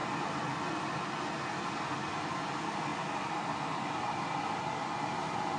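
Steady rushing noise from a large stockpot of pork belly and broth boiling over a gas burner.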